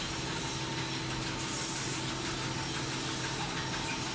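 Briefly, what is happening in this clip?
Napkin and tissue paper converting and packing machinery running.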